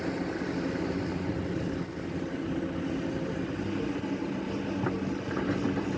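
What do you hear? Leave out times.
Caterpillar 336 hydraulic excavator's diesel engine running steadily under load as it digs and loads a dump truck, with small shifts in pitch and a few faint clicks.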